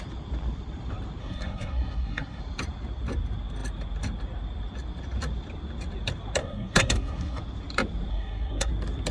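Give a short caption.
Scattered sharp clicks and taps of hand tools and screws against the metal bracket and plastic dash trim of a car's radio mount, as the head unit's fixing screws are taken out. Under them a steady low hum and a faint steady high whine.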